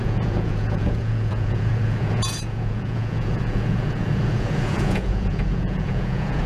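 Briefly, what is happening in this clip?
A truck hauling a Bobcat 337 mini excavator drives along at road speed: a steady low engine and road drone. Frequent sharp metallic clinks and rattles come from the load and rig as it rides over the road.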